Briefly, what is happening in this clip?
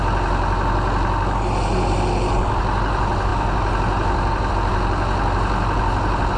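Ursus C-4011 tractor's four-cylinder diesel engine running steadily under load.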